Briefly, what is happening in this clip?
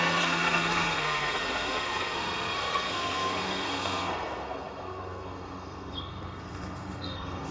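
Contra-rotating brushless electric motor, a pair of 4Max outrunners, spinning two three-bladed propellers on a test stand with a loud whine.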